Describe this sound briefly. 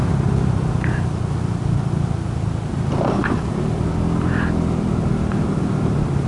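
Motorcycle engine running steadily at low speed while riding, with road noise and a few short faint chirps.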